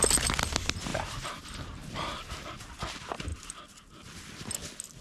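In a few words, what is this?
dog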